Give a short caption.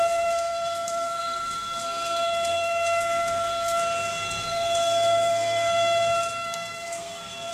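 Outdoor civil-defense (air raid) siren wailing on one steady pitch.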